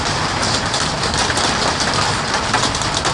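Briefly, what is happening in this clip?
Steady rain falling, an even hiss dotted with scattered sharp drip ticks.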